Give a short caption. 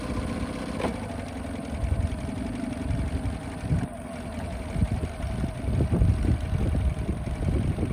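2006 Honda 8 hp four-stroke outboard running steadily in a test tub of foaming Salt-Away flush water, with low uneven exhaust burbling.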